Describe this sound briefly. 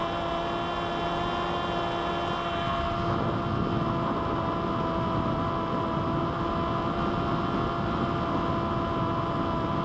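Electric motor and propeller of a C1 Chaser 1200 mm flying wing, heard through the onboard camera, running with a steady whine at an even cruise pitch.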